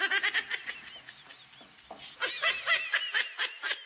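High-pitched cackling in fast, repeated short bursts that settle into a regular pulse of about four or five a second near the end.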